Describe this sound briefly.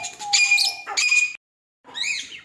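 Birds calling.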